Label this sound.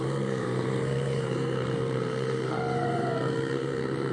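dirt bike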